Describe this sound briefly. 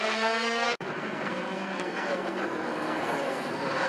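Hyundai i20 WRC rally car's turbocharged four-cylinder engine accelerating hard.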